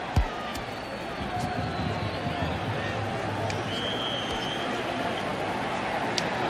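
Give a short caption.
Stadium crowd noise at a football game: a steady murmur.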